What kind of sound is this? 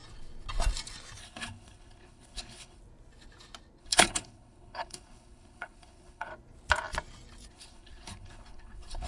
reel to reel tape machine tape and spool handling threading4 latch mechanism
reel, spool, handling